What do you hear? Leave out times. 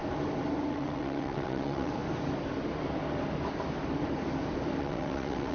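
Class 317 electric multiple unit heard from inside the carriage while moving.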